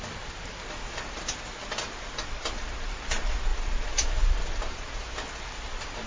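Steady rain hissing, with scattered sharp drop ticks, and a deep low rumble of thunder swelling in the middle.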